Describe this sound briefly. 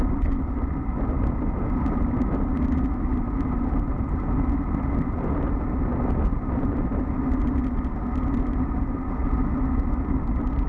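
Steady wind rush buffeting a bicycle-mounted camera's microphone, with road-bike tyres humming on asphalt at speed on a downhill run.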